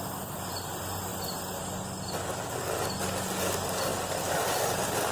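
A riveted mail hauberk being handled and pulled from its plastic bag: rustling plastic and clinking rings, starting about two seconds in and getting louder toward the end.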